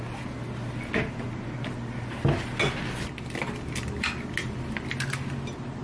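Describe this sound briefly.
White ceramic dishes clattering as they are set down on a stone countertop.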